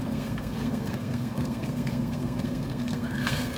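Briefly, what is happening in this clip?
Miniature schnauzer tending her newborn puppies: soft wet licking and smacking clicks.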